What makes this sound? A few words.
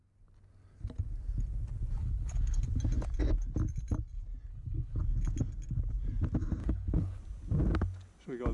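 wind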